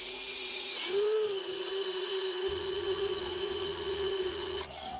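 Electric motors of a toy RC excavator whining steadily as the boom and bucket are raised, the pitch stepping up about a second in.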